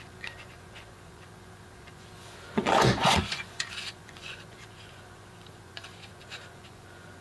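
Creative Memories Postage Stamp decorative border punch pressed down once through yellow cardstock about two and a half seconds in, the loudest sound, with faint clicks and paper handling as the strip is slid along for the next punch.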